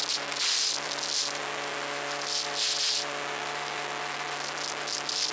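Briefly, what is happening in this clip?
Motorcycle engine running at a steady cruise, heard from the rider's seat, with wind rushing over the microphone and swelling in several short gusts.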